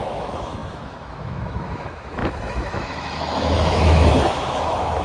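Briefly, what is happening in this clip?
Articulated lorries driving past close by, with engine rumble and tyre noise that swell as each truck passes.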